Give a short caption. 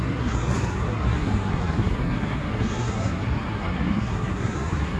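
Steady road-traffic rumble.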